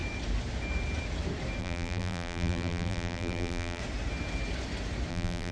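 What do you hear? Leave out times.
Scania tipper truck's diesel engine running.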